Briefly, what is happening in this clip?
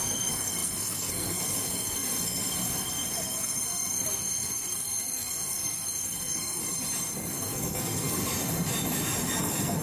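A diesel-locomotive-hauled passenger train pulls out past the platform.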